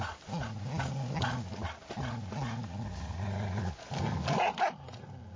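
Groenendael Belgian shepherds growling in a steady, low rumble as they play tug-of-war over a frisbee: play growling over a guarded toy. About four seconds in come two louder, sharper outbursts.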